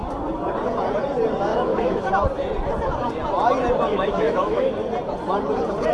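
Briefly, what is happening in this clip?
Speech: a man talking continuously into a bank of microphones, with other voices chattering around him.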